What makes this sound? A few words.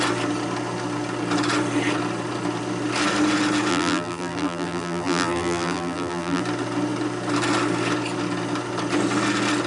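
drill press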